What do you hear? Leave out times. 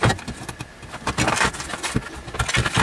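Irregular clicks, taps and knocks of hands handling and fitting oscilloscope parts: the LCD assembly, sheet-metal chassis plates and wire connectors being set in place.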